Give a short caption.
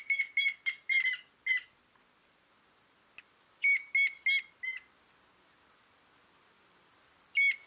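Male grey-headed woodpecker singing.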